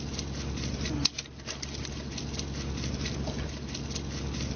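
A small petrol engine running steadily: a low hum with a fast, even ticking, which drops out briefly about a second in.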